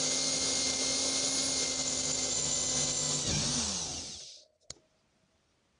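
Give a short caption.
Electric drill boring into a metal plate in two runs.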